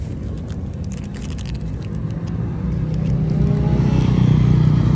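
A small motorcycle's engine running as it goes by, growing louder from about halfway through.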